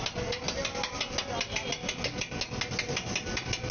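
Metal spatula chopping and scraping minced kabab meat on a flat iron griddle (tawa): a rapid, steady clatter of metal striking metal, several strikes a second.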